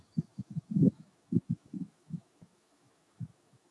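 A quick, irregular run of soft, low thumps that thins out after the first two seconds.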